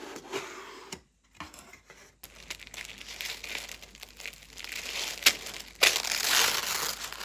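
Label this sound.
tissue paper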